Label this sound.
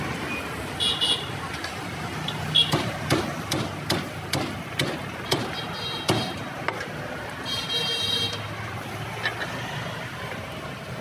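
cleaver chopping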